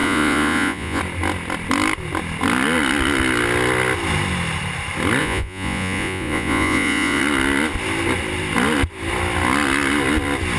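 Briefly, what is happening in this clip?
Suzuki LTR450 sport quad's single-cylinder four-stroke engine heard on board, revving hard and easing off again and again, its pitch climbing through the gears and falling back for the corners. A few sharp knocks cut in over the bumps.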